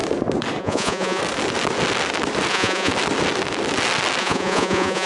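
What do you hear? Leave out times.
Fireworks going off: aerial shells bursting, heard as a dense, unbroken run of bangs and pops.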